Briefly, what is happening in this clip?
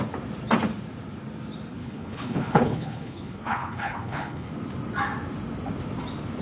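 Weeds being torn out along a house roof's edge.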